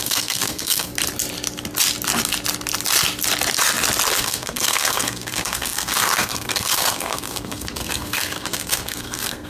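Foil wrapper of a trading card pack being torn open and crinkled by hand: a busy, irregular crackling.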